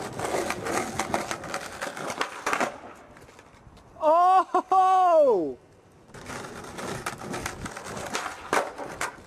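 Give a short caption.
Skateboard wheels rolling on concrete, with sharp clacks as the board is popped and lands during flat-ground tricks.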